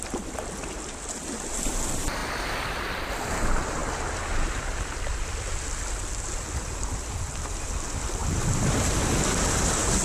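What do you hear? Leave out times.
Small waves lapping and washing over stones at the water's edge, with wind buffeting the microphone in gusts.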